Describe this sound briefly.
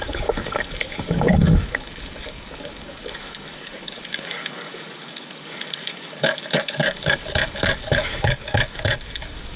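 Underwater sound picked up through an action camera's waterproof housing during a spearfishing dive.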